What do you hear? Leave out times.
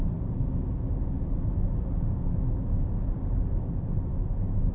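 Steady low rumble of a car's tyres and engine at road speed, heard from inside the cabin.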